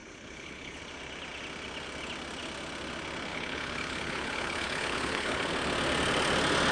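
A motor vehicle approaching along the road, its engine and tyre noise growing steadily louder.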